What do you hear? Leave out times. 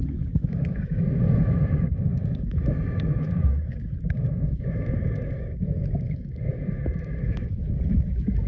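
Underwater recording from a snorkeler's camera: a steady low rumble and gurgling of moving water against the camera.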